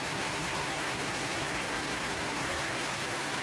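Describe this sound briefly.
A steady, even rushing noise that holds unchanged throughout, with a faint click or two.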